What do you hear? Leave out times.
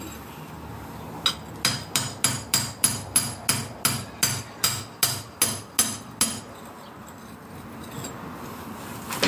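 Hammer driving a steel chisel into a concrete-block wall, chipping at the mortar to loosen the top block. The blows come as a few single strikes.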